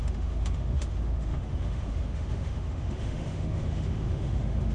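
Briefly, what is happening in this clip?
DAF truck heard from inside the cab while driving on a wet road: a steady low engine and tyre drone.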